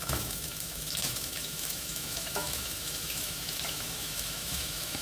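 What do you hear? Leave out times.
Sliced onions sizzling as they start to fry in hot oil in a pan, with a few light clicks of the spatula pushing them in.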